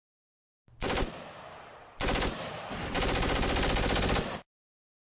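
Automatic-rifle gunfire sound: a short burst about a second in, another just after two seconds, then a longer rapid burst of about a second and a half that cuts off suddenly.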